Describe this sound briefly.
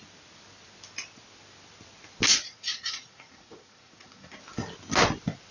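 Light knocks and taps as a cat paws and bumps against an open laptop on a sofa: a few scattered taps.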